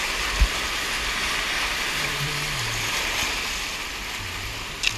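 Steady rush of turbulent river whitewater, with one short low thump about half a second in.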